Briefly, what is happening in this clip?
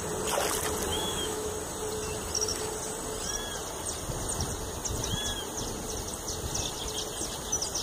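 Outdoor pondside ambience.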